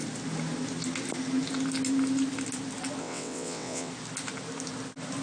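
A kitten eating soft mousse wet food from a stainless steel bowl: faint, wet, irregular smacking and lapping clicks over a low steady hum. One sharp tick about a second in.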